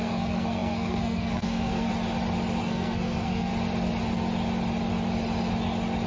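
A steady low mechanical hum under a constant hiss, briefly cutting out for an instant about one and a half seconds in.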